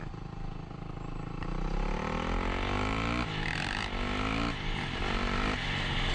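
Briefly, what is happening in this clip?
Dirt bike engines running and accelerating through the gears, the pitch climbing again and again and dropping at each shift, with wind rushing over the microphone.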